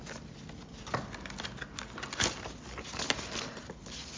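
Paper prop-money notes and an envelope being handled, faintly rustling and crinkling, with a few soft taps.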